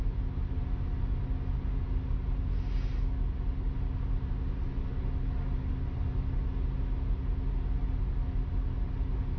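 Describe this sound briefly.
Double-decker bus running, heard from inside on the upper deck: a steady engine and road rumble with a constant hum.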